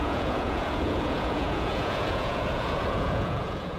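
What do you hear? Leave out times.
Jet engine noise of an F-35A Lightning II taking off.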